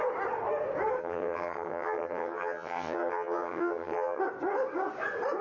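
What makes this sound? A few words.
dogs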